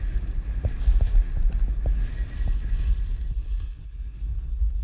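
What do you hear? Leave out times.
Wind buffeting the microphone of a camera carried by a skier on the way down, a deep steady rumble.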